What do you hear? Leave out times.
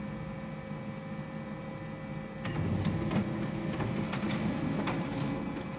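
Office printer/scanner warming up with a steady hum.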